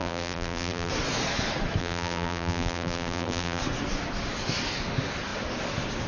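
Blackboard being wiped with a duster: a soft rubbing in repeated strokes, with a few light knocks.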